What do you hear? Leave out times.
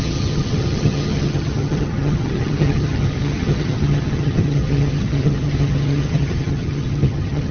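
Steady low rumble of a car driving on a wet road, heard from inside the cabin: tyre and road noise on wet pavement.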